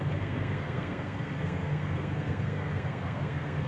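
Steady low hum with a soft hiss over it, the running background of a kitchen at the stove; no stirring knocks or other distinct events stand out.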